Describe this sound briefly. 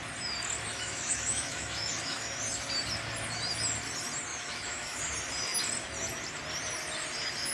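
A large flock of perched birds chattering, with many high chirps overlapping into a continuous din.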